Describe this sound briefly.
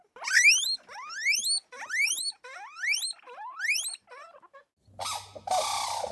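Animal calls.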